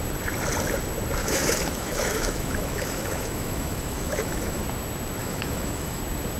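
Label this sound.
wading footsteps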